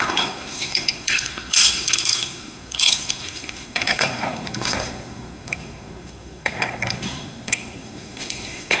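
Irregular metallic clicks and clinks of a socket wrench on the front wheel hub's castle nut, some in quick clusters, as the wheel-bearing preload is set before the cotter pin goes in.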